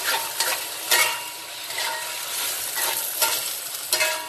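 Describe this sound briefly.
Leafy greens sizzling as they stir-fry in a stainless steel wok, turned continuously with a wooden spatula. The spatula gives frequent sharp knocks and scrapes against the pan over a steady hiss.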